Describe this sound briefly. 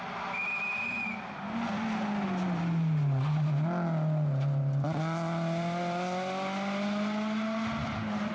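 Rally cars on a tarmac special stage, one after another: each engine is revved hard through the gears, its pitch dropping on downshifts and climbing again under acceleration as the car passes.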